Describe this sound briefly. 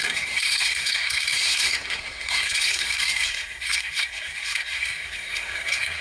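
Garrard 86 SB record deck's motor running with a steady low hum and an irregular metallic rattling, a bit noisy. The rattle is a fault inside the motor, which is rattling like a set of marbles.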